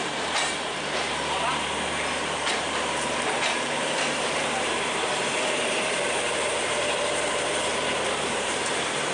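Steady low hum of a standing passenger train's diesel engine idling, with people talking in the background.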